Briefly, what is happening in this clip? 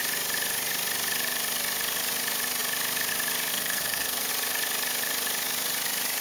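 Acrylic single-cylinder compressed-air engine running steadily at high speed: a fast, even chatter of escaping air with a steady high whine.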